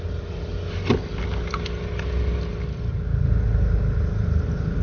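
A motor running steadily, a low rumble with a steady hum over it, and a single sharp click about a second in.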